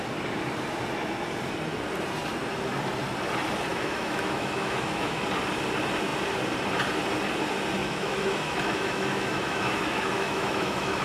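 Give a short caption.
ShaperJet desktop 3D printer running a print: a steady mechanical whirr with faint whining tones that shift as the print head and bed move.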